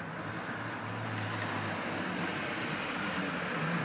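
Distant Eurocopter EC135 police helicopter circling: a steady rotor and engine drone that grows slightly louder, mixed with road traffic noise.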